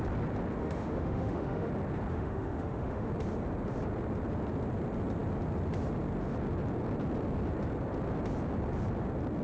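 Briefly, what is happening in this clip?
Loud, steady wind noise buffeting the microphone of a helmet-mounted SJCAM SJ4000 action camera on a motorcycle at road speed; a sponge behind the camera's open skeleton back door is not enough to keep the wind out.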